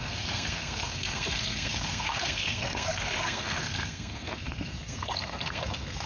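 Shallow muddy water sloshing and trickling as a wet mesh fish-trap net is lifted and shaken, with water draining from the net and scattered small splashes over a low steady rumble.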